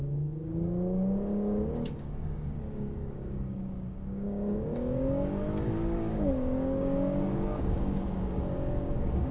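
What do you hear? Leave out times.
Infiniti Q50's VQ V6 engine and exhaust heard from inside the cabin while accelerating through the gears.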